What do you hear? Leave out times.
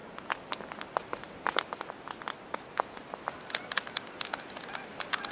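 Freshly lit kindling fire crackling and popping.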